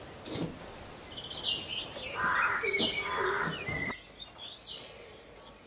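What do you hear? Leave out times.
Birds calling and chirping over and over in short phrases.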